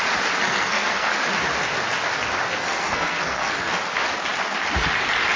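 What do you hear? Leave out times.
Audience applauding, a steady clapping from the whole hall.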